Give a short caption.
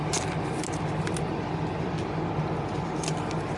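Topps Chrome baseball cards handled and flipped through, their edges giving scattered light clicks and taps over a steady low background hum.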